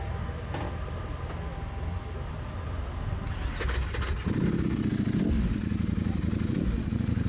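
Ducati Panigale V4 SP's 1103 cc V4 engine running at idle, then revving up louder about four seconds in as the bike pulls away.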